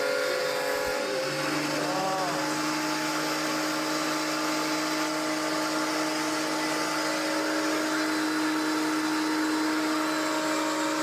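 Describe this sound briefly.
13-inch benchtop thickness planer running and planing wood.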